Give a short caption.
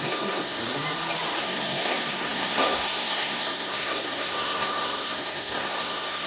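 CNC router spindle running at speed with a steady high whine as its bit engraves grooves into MDF.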